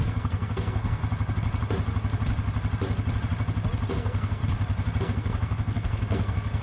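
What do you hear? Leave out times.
ATV engine idling steadily close by, a pulsing low rumble.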